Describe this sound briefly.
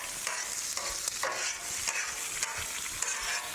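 Butter and olive oil sizzling on a hot Blackstone flat-top griddle.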